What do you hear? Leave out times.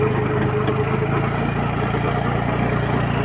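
Swaraj Code compact tractor's single-cylinder diesel engine running steadily under load while it drives a rotavator through the soil.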